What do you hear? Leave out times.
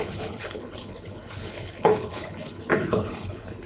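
A spatula stirring chicken curry in a stone-coated pot, over a faint sizzle from the pot.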